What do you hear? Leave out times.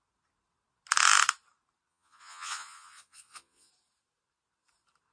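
Retractable tape measure being worked.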